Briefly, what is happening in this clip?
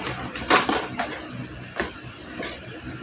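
Cardboard box and clear plastic packaging insert being handled and pulled apart: a few separate rustles and crackling plastic knocks.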